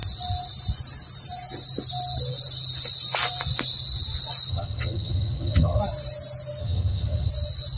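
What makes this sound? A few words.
insects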